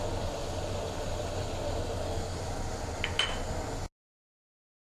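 Tomato sauce and vegetables simmering in a wok: a steady hiss, with a couple of faint clicks a little after three seconds in. The sound cuts out abruptly to silence about four seconds in.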